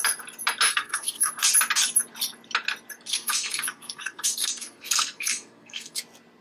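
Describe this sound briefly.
Small metal hardware (washers and bolts) clinking and rattling in the hands as it is fitted onto a steel bike-rack frame.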